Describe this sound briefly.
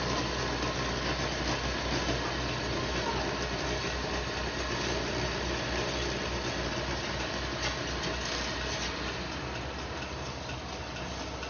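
Wood lathe running steadily with a machine hum while a lac stick and a burnishing strip are pressed against the spinning wooden cot leg, adding a rubbing friction noise.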